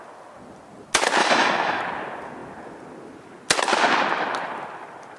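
Two shots from a Molot VEPR-12 semi-automatic 12-gauge shotgun firing high-brass birdshot, about two and a half seconds apart. Each shot is followed by a long echo that fades over about two seconds.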